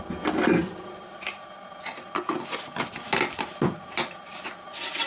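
Knocks and clicks of a tin can being handled and closed, the loudest just under half a second in. About a second before the end, rapid even rattling starts, about six shakes a second: plastic granulate ground from failed 3D prints being shaken through a sealed sieve made from a snack tin.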